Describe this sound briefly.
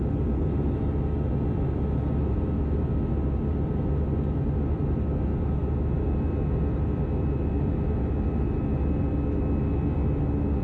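Steady cabin drone of an Airbus A320-214 in flight, heard from a window seat: the roar of air and its CFM56 turbofan engines, with a constant hum and several steady tones in it.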